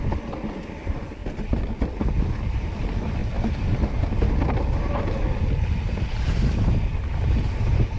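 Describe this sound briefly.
Mountain bike riding over rough trail: a steady rumble and rattle from the bike, with wind rushing over the microphone and scattered knocks from the terrain.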